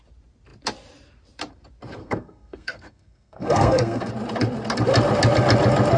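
A few faint clicks and taps, then an electric sewing machine starts stitching about three and a half seconds in and runs steadily across the seam, picking up speed about a second later.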